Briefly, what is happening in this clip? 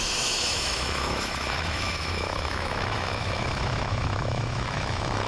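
An MD 902 Explorer air-ambulance helicopter lifting off and climbing away. Its turbines give a steady high whine over the beating of the main rotor, and the low rumble grows louder as it rises.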